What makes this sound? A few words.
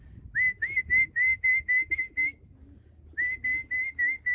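whistling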